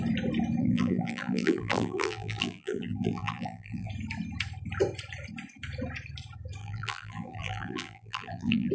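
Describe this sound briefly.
Water lapping and gurgling against the hull of a small boat moving slowly along a canal, with many small irregular drips and splashes.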